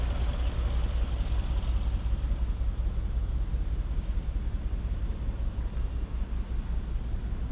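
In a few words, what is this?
traffic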